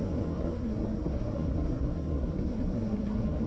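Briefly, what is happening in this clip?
Let L-410 Turbolet's twin turboprop engines and propellers running steadily during the landing roll, heard from inside the cockpit.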